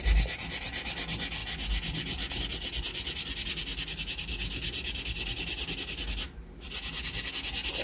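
Black felt-tip marker scribbling on paper: faint, quick, even rubbing strokes as the edge is blacked in, with a brief break near the end.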